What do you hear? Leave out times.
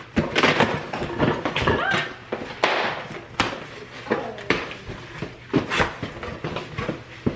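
A large cardboard shipping box being handled and opened: a busy run of knocks, thuds and rustles.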